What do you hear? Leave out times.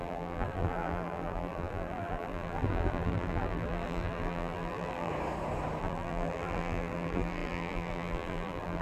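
Riding noise from a camera on a moving bicycle: wind rumbling on the microphone over tyre noise on paving, with a steady low hum under it for the first two-thirds.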